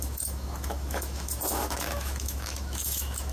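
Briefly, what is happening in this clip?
Stacks of bangles on both wrists clinking and jingling in short irregular clicks as the hands pull needle and thread through the fabric, over a steady low hum.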